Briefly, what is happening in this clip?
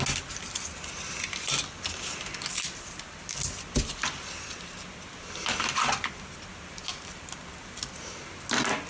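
Paper-crafting handling sounds: clear sticky tape pulled from a handheld dispenser and torn off in short rasps, with card stock being handled and scattered light clicks and taps on the desk.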